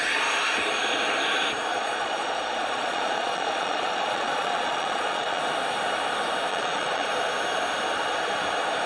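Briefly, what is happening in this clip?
Parkside PALP 20 A1 cordless air pump running steadily, blowing air into a rubber boat's inflatable chamber.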